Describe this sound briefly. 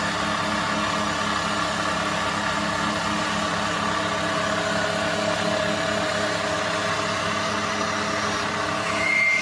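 Small automatic CNC wood-turning lathe running.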